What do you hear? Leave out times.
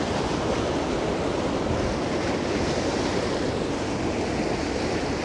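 Rapids of a mountain river rushing over rocks: a steady, unbroken rush of white water.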